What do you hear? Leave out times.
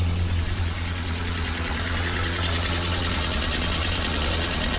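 1952 Fordson E83W's side-valve four-cylinder engine idling steadily, its tappet freshly adjusted so that it ticks only lightly.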